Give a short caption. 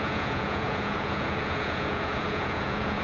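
Car ferry's engines running under way.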